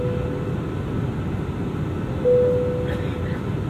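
Airbus A320 cabin chime sounding twice, a single tone each time that rings and fades over about a second, the second coming about two and a half seconds after the first. Both ring over the steady rush of cabin and engine noise in flight. It is the signal ahead of a cabin crew announcement.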